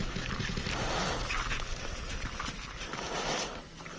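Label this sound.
paintball marker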